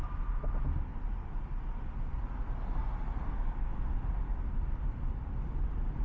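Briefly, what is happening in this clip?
Road noise inside a car cruising on a concrete freeway: a steady low rumble of tyres on the pavement and the engine.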